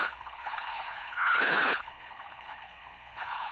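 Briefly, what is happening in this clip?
A diver's breathing through a helmet demand valve, heard over the diving communications.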